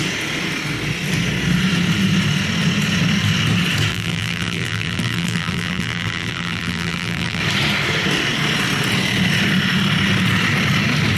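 Battery-powered Plarail toy train (Thomas & Friends James) running on plastic track: a steady whir of its small motor and gears with faint clicks from the wheels.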